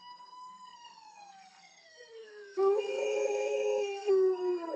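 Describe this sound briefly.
An Alaskan malamute howling along with a wailing siren.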